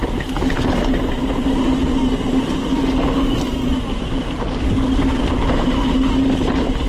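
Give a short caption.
Mountain bike riding fast down a dirt trail: a steady rolling buzz, with knocks and rattles as the bike goes over bumps.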